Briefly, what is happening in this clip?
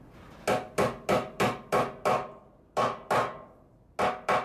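A small hammer tapping a round brass badge into a wooden toy box.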